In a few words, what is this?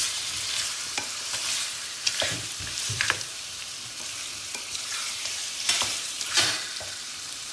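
frying food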